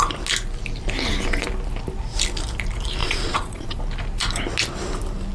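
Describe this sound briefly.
Close-miked chewing of mouthfuls of rice and chicken curry, with many irregular wet mouth clicks and smacks.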